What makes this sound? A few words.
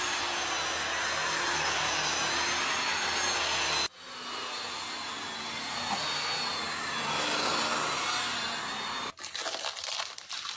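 masking tape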